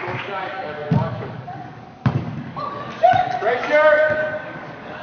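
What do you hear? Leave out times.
Voices shouting and cheering in a large indoor soccer hall, over sharp thuds of a soccer ball being kicked.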